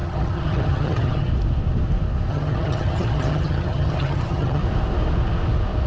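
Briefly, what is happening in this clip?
Steady rushing and rumbling from a bicycle ride: wind buffeting the microphone and tyres rolling on the path, with a faint constant hum.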